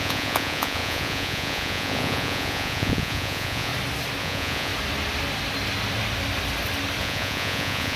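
Steady ambient background noise, a low rumble and hiss with a faint hum, with a brief louder low swell about two and a half seconds in.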